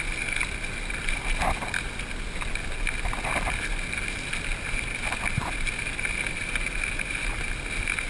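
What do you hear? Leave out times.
Mountain bike riding down a rough dirt trail.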